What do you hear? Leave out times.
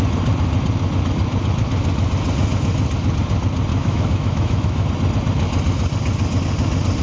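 Cruiser motorcycle engine idling steadily at a standstill, a constant low engine note with no revving.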